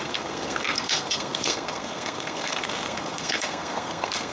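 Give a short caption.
Irregular light clicks and scrapes of metal being handled as a Two Brothers P1 power tip is fitted into a motorcycle muffler outlet.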